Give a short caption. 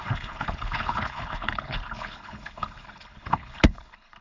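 Kayak being paddled: water splashing and dripping from the paddle strokes, with low thumps through the hull.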